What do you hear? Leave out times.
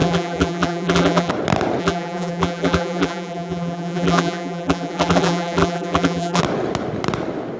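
Aerial fireworks display.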